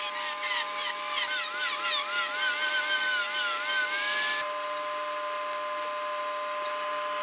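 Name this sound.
power tools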